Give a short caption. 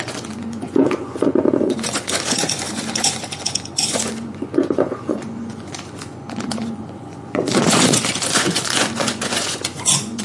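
Plastic piping bag crinkling and rustling in irregular bursts as it is handled and filled with choux pastry dough, with scattered clicks and scrapes of a spatula against a stainless steel bowl.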